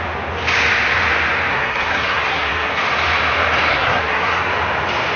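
Ice hockey rink ambience: a steady hiss of play on the ice over a low steady hum, growing louder about half a second in, with a few faint knocks.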